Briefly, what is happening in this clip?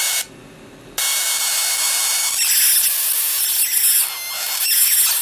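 Home-built Marx generator on a flyback driver sparking across the gap between two alligator clips.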